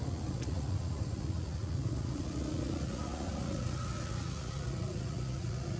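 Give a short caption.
A steady low motor rumble, with faint voices in the background.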